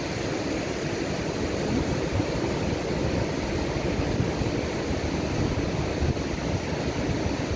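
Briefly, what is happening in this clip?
Sea surf breaking offshore and washing over and around shoreline rocks: a steady wash of water noise.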